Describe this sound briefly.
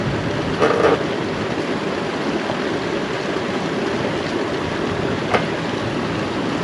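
Steady summer rain falling on trees and ground, an even hiss.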